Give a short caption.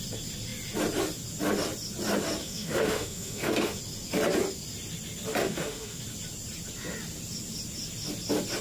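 Kitchen knife slicing a tomato on a plastic cutting board: irregular taps of the blade striking the board, some in quick runs. A steady high chirring of crickets runs underneath.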